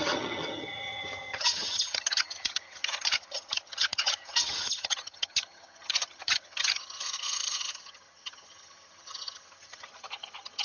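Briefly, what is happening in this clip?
Workshop power tools.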